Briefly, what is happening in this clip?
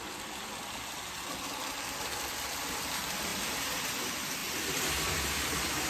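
Marx tinplate toy freight train, pulled by a Commodore Vanderbilt streamlined locomotive, running around the tinplate track: a steady rushing clatter of motor and wheels on the rails.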